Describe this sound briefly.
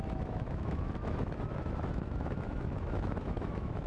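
Fire engine sirens over heavy wind and road noise.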